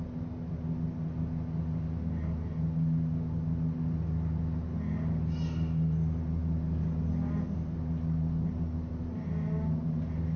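Inside the car of a 2012 KONE MonoSpace machine-room-less traction elevator travelling upward: a steady low hum of the gearless drive and the moving car. A faint brief whine rises about five and a half seconds in.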